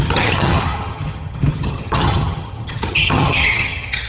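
Squash rally on a glass court: several sharp hits of racket and ball against the walls, with heavy footfalls and a high shoe squeak near the end.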